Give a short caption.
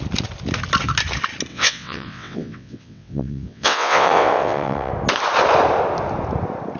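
Handgun shots.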